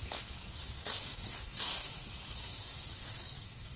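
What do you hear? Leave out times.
A steady high-pitched drone of insects, crickets or cicadas, over low outdoor rumble.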